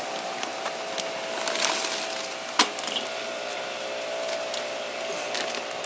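Light crackling and clicking as charcoal briquettes are added by hand to the burning coals of a kettle grill, with one sharp click about three seconds in. A steady tone runs underneath.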